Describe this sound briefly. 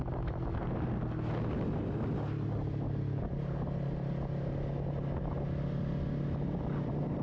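Motorcycle engine running under way, with wind rushing over the microphone.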